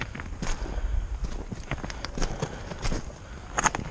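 Footsteps on a loose creek gravel bar: an irregular run of crunches and clicks, with one sharper clack near the end.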